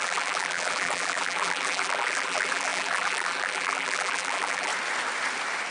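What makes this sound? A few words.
applause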